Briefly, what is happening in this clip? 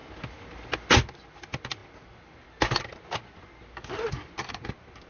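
Sharp clicks and knocks of a plastic laptop case being pried apart and handled, with its palmrest snap clips releasing.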